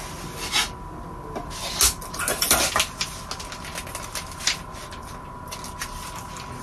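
Hands handling sticker sheets and a folder: light rustling of paper and plastic with small ticks, a sharp click about two seconds in, and a short burst of rustling just after.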